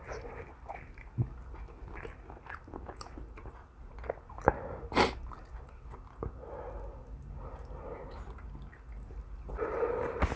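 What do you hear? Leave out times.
A person chewing and biting a sauced chicken wing close to the microphone.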